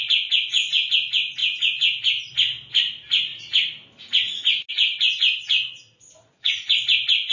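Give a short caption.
Cucak jenggot (grey-cheeked bulbul) singing.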